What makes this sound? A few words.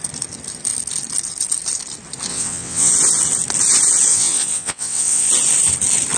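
plastic bag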